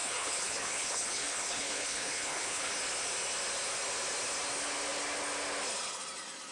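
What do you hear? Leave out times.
Evolution R255SMS sliding mitre saw running and cutting through plywood with a 60-tooth Freud blade fitted on a reducing ring.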